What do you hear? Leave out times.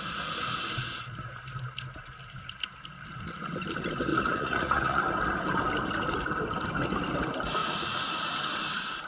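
Scuba diver breathing through a regulator underwater.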